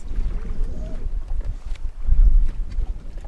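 Wind buffeting the microphone on an open boat: a loud, uneven low rumble that swells and fades.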